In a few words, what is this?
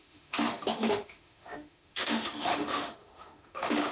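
ladle and pot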